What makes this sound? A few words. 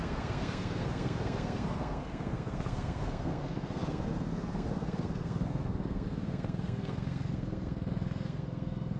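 boat engine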